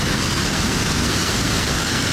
wind rustling through dry leaves which still cling to a tree
the city, the country & me: february 26, 2011
Storkow (Mark), Deutschland, 26 February 2011, 18:17